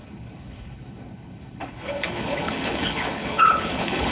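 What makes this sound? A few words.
remote-control mower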